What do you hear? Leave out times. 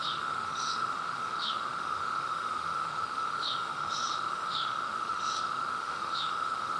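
Steady, unbroken drone of a chorus of Brood II periodical cicadas.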